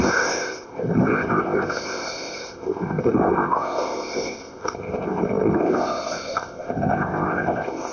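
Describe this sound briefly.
Scuba diver breathing through a regulator underwater: a short hissing inhale.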